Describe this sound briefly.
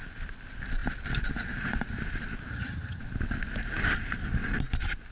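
Low rumble of wind on a helmet-mounted camera's microphone over a steady high hum.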